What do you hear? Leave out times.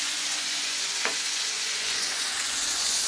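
Sliced rib-eye steak, onions and buttered baguette halves sizzling steadily on a hot flat-top griddle.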